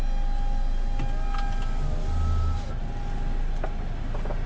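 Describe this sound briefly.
A 2020 Mahindra Thar's engine running steadily at low speed as the SUV crawls over a rough dirt track, a continuous low rumble heard from the cabin.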